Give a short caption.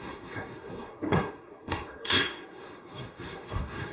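Wooden rolling pin rolling out chapati dough on a countertop, with irregular sharp knocks as the pin strikes and rolls across the counter.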